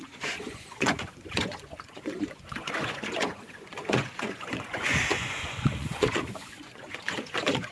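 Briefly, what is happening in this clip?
Choppy water slapping and knocking against the hull of a small open boat in irregular bursts, with wind buffeting the microphone.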